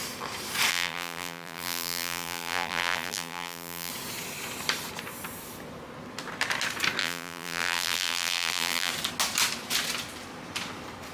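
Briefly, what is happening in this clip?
Rustling and crinkling of a self-adhesive vinyl sheet being handled: its paper backing is peeled away and the film smoothed down.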